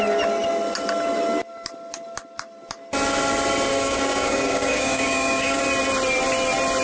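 Small handheld rotary tool running with a steady whine against wood. The whine breaks off about one and a half seconds in, a few sharp clicks follow, and a steady motor whine with hiss starts again about three seconds in.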